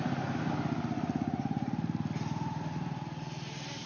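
A small engine running close by with a rapid, even pulsing, loudest in the first two seconds and fading toward the end. A hiss joins it a little past halfway.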